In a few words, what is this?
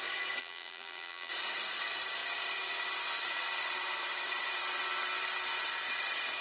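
angle grinder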